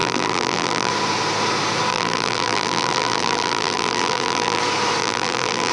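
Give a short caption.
Engine of a 7¼-inch gauge GP40 miniature locomotive running steadily as it hauls the train, mixed with the noise of the train running along the track.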